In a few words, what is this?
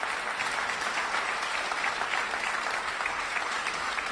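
applause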